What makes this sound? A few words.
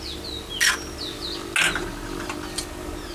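egg cracking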